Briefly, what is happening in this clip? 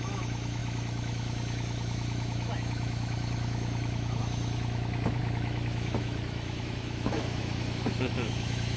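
An engine running at a steady idle, a low even drone.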